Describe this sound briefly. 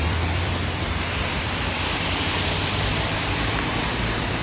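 A vehicle engine running steadily.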